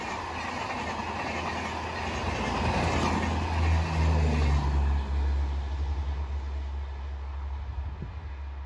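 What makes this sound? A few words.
passenger train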